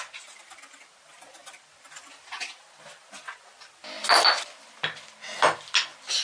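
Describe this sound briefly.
Irregular metal clinks and knocks from a heavy old leg vise being handled, lifted and set into a wooden stump.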